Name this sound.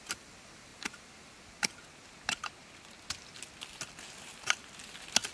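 digging tool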